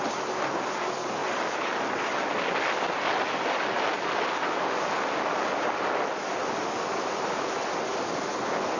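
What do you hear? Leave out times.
Wind buffeting the microphone and rushing water as a Sea-Doo GTI SE 155 personal watercraft runs at speed over open sea.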